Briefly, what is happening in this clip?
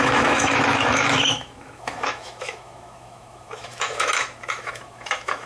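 Marbles pouring out of a toy truck and rolling down a wooden track with wavy grooves, clattering against the wood and each other. Three long rushes of rolling clatter, with scattered single clicks between them.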